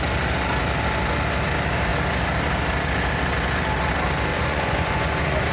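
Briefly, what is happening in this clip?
A passenger boat's engine running steadily, heard from inside the cabin as a constant drone with a low hum.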